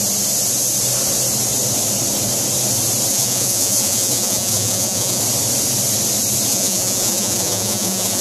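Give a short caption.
Steady loud hiss of moving air with a low hum underneath, from a paint spray booth's ventilation fans and a compressed-air spray gun laying down clear coat.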